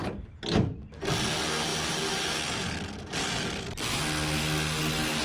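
Cordless drill running to drive in a taillight housing's mounting screws, in two runs of about two seconds each with a short pause between, the second run lower in pitch. A few light handling clicks come before the first run.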